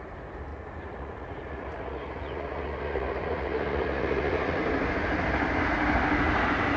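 Distant steam locomotive 3801, a NSW 38 class 4-6-2, working hard with a passenger train, its exhaust and running noise growing steadily louder as it approaches.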